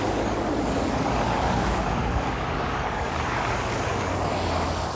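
Cars driving past on a snow-covered road, a steady hiss of tyres and engines mixed with wind on the microphone.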